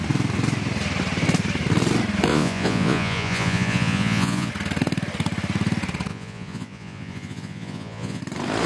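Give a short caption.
Classic British trials motorcycles ridden over rough ground, their engines revving up and down.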